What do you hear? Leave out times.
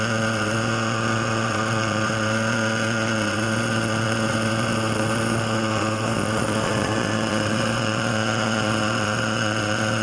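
Nanotrike's engine and pusher propeller running steadily in flight, a loud even drone.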